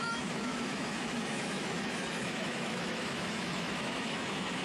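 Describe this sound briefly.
A long freight train of 32 tank wagons rolling past close by: a loud, steady rumble of steel wheels on the rails that keeps up without a break.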